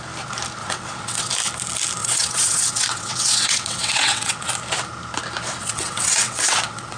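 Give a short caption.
A thin cardboard granola-bar box being torn open by hand: its glued end flap is ripped and the paperboard creased, in scattered sharp tears, crackles and clicks.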